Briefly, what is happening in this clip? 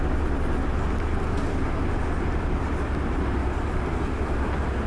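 A steady low rumble of background noise, with no distinct events standing out.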